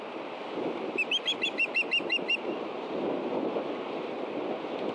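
Osprey calling a quick run of about nine short, high whistled chirps, about seven a second, over a steady hiss of wind and rain.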